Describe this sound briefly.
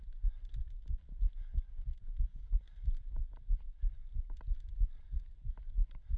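Mountain bike ridden over a rough dirt trail, heard through a body-mounted camera: a constant low rumble with irregular thumps as the bike jolts over the ground, with frequent sharp clicks and rattles from the bike.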